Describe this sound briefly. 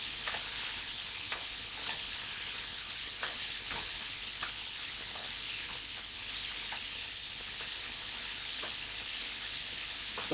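Chopped onions and green chillies sizzling in hot oil in a kadai while being stirred with a wooden spatula: a steady frying hiss with scattered light clicks.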